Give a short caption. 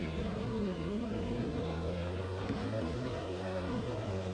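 Car engine held at high revs in a burnout.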